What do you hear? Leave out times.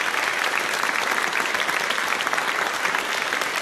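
Audience applauding steadily, many hands clapping in a dense, even clatter that runs without a break.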